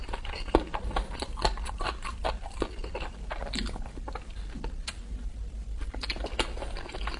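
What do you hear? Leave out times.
Close-up biting and chewing of sauce-glazed fried meat skewers: wet mouth sounds and short clicks.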